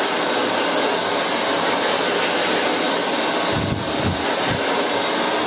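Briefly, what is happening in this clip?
Handheld hair dryer running steadily, a loud continuous rush of air and motor noise as it is worked over the hair with a round brush. A few brief low rumbles break in now and then.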